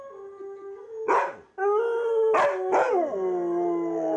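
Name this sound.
dog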